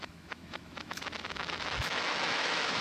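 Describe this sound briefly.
Aerial fireworks heard played backwards.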